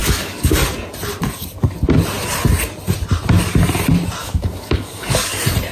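Soft bread dough being kneaded by hand on a floured wooden chopping board: irregular soft thumps and slaps as the dough is pushed and folded against the board.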